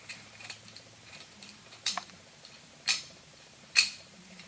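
Small plastic clicks from a jointed Mad Hatter doll figurine being handled and its parts moved: a few faint ticks, then three sharper clicks about a second apart.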